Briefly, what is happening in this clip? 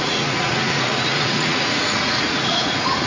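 Radio-controlled model cars racing round a course, their motors whining faintly and rising and falling in pitch as they pass, over a steady rushing background noise.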